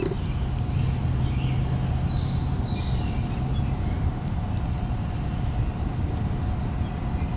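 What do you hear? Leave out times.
Steady low rumbling noise with a faint constant hum, and songbirds chirping in short spells high above it.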